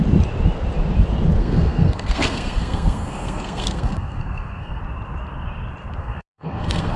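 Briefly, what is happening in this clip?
Wind rumbling on the microphone.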